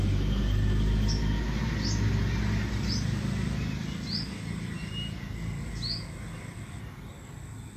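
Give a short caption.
A bird chirping outdoors.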